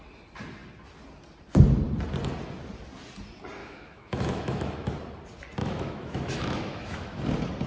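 A single heavy thump about one and a half seconds in that dies away over a couple of seconds. From about halfway, more low thuds and a dense rumbling continue.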